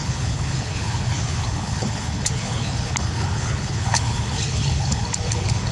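A few scattered sharp clicks and snaps over a steady low outdoor rumble; the loudest click comes about three seconds in.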